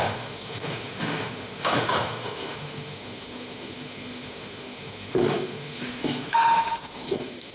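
Hot oil sizzling steadily in a steel kadai as mustard seeds, urad dal, chana dal and cumin fry for a tempering. In the last few seconds a spoon stirs the pan, with several louder clatters.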